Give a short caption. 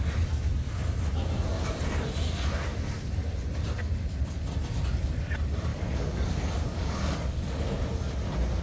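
Freight train cars, boxcars and tank cars, rolling past on the rails: a steady low rumble of wheels on track with scattered clicks and clanks.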